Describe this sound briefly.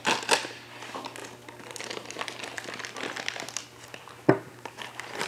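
Irregular rustling and clicking of parts being handled while a rubber grip and handlebar controls are fitted.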